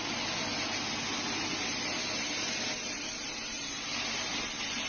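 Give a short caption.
Sawmill band saw running steadily and cutting through a teak log fed along its table, a constant loud hiss.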